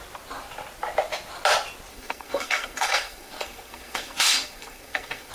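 A few sharp plastic clicks and knocks from handling a handheld DT-1130 EMF meter and its 9-volt battery. The loudest knock comes about four and a half seconds in.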